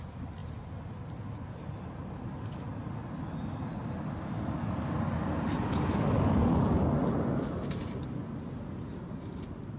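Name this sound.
vehicle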